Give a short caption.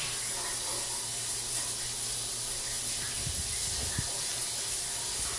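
Shower spray hissing steadily onto a tiled stall.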